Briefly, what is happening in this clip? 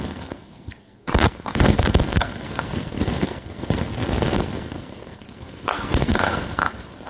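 Chalk crunched between the teeth and chewed close to a lapel microphone: sharp crunching bites and chewing in irregular bursts.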